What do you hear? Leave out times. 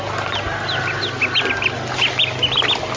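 A brood of ducklings peeping constantly, many short high cheeps overlapping.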